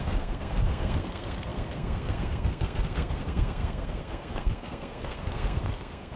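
Hurricane wind and heavy rain: a loud, gusting rush of rain with deep wind rumble buffeting the microphone, swelling and easing with the gusts.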